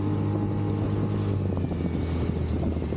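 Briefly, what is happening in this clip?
Outboard motor of a small boat running steadily at speed, with wind on the microphone.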